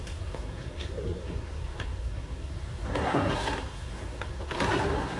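Metal offset spatula spreading icing over a cake layer: faint scraping, with two brief louder smearing passes about halfway through and near the end, and a few light clicks at the start.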